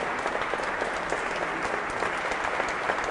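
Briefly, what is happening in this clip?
Audience applauding steadily, a dense crowd of hand claps that goes on without a break.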